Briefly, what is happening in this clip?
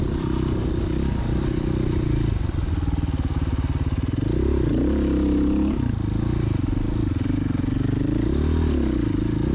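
Husqvarna FE 501's single-cylinder four-stroke engine being ridden on dirt trail, its pitch rising and falling with the throttle.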